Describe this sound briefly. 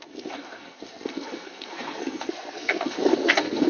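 Lake water lapping and trickling against a wooden dock and boat hulls: a dense run of small splashes and clicks.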